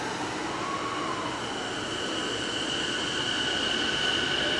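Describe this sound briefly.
Electric commuter train of the Keihin-Tohoku Line pulling out of the station, its traction motors whining in tones that rise in pitch as it gathers speed.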